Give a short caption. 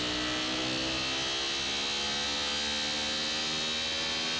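Aprilia sport bike engine at full throttle from onboard the bike on track: the engine note climbs with revs and falls back sharply at each gearshift, several times over, with a steady rush of wind.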